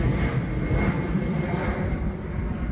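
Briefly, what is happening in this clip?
Jet airliner engines at take-off power as the plane climbs out overhead, their whine slowly falling in pitch.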